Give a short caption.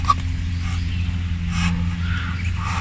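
Muscovy ducklings peeping in short, scattered calls, with a few soft ticks and a steady low hum underneath.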